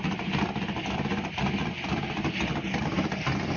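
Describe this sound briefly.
Jet boat's V8 engine with open chrome zoomie headers idling loudly, with a rapid, uneven exhaust pulse.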